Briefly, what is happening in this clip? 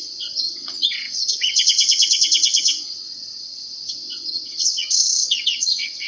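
Small birds chirping and singing.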